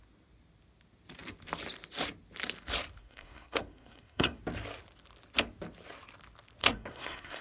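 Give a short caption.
Thick clay slime being stretched, folded and squeezed by hand, giving quick irregular sticky crackles, pops and tearing sounds.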